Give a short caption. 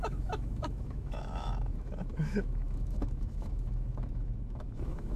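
A 4x4 driving slowly over a rough dirt track, heard from inside.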